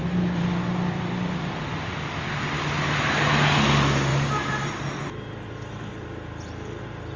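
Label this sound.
truck engine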